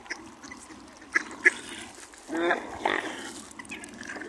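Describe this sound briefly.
Mallard ducks quacking.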